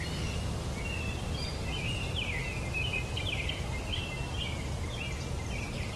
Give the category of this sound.
Sound effects > Natural elements and explosions